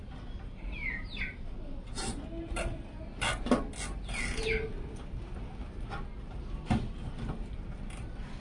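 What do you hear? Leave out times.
Thin PC cables being handled and bundled, with scattered plastic clicks and rustling.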